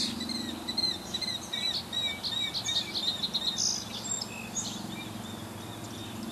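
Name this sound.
bird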